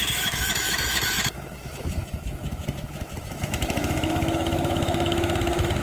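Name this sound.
boat engine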